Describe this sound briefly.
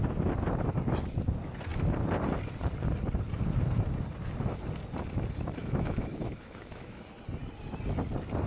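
Wind buffeting the microphone during a fast downhill bicycle run, a heavy rumbling rush, mixed with frequent knocks and rattles from the bike over rough trail.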